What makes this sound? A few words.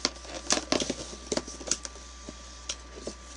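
cardboard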